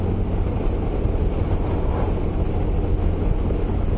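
SYM Maxsym 400 scooter engine running steadily at cruising speed, with wind rushing past from riding at road speed.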